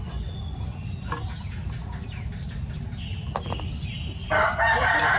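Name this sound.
rooster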